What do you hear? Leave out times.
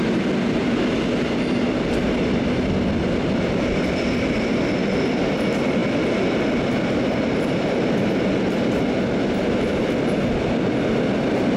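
Rhaetian Railway metre-gauge train moving through the station: a steady, loud rumble of wheels on rails with a faint high squeal.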